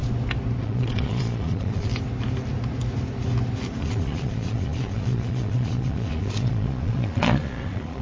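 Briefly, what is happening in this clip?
Small clicks and scrapes of steel brake lines and fittings being handled at a master cylinder, over a steady low hum.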